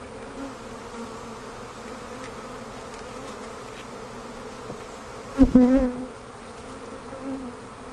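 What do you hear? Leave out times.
Steady buzzing hum of many honeybees in an open hive being inspected frame by frame.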